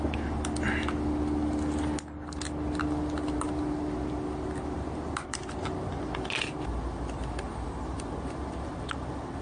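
Scattered sharp clicks and ticks of small 3D-printed plastic parts being handled and fitted by hand, over a low steady hum.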